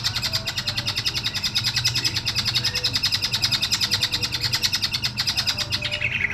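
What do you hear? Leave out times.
Male green leafbird (cucak ijo) singing loudly.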